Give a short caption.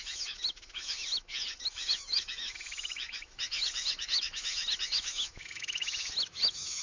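Dense chorus of many small songbirds chirping and twittering at once, a mixed-species bird-lure recording.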